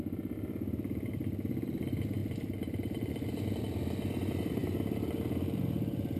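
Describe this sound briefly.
Dirt bike engine running under way, heard from on the bike.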